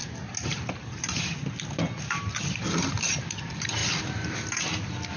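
Two metal spoons tossing a chopped salad in a stainless steel bowl: irregular clinks and scrapes of spoon on bowl.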